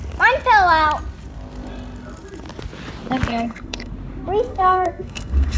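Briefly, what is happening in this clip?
Scattered small clicks and low rumbling handling noise close to the microphone.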